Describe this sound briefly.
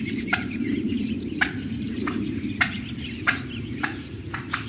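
Woodland sound around a flock of wild turkeys.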